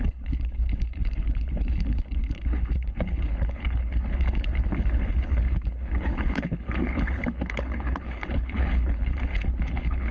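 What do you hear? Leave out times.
Wind buffeting the microphone of an action camera on a cyclocross bike riding a bumpy, muddy course.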